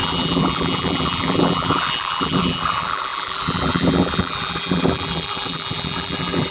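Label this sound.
air pump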